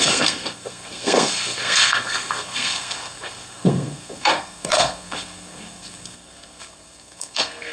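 Clothes rustling as someone pulls on shorts, then a few knocks, the loudest a sharp bang about four and a half seconds in, of a door or drawer shutting; a couple of light clicks near the end.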